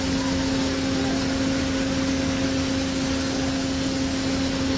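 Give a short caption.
Hyd-Mech S-20A horizontal band saw running: a steady machine hum with a constant low tone and a fainter one an octave above, over an even hiss.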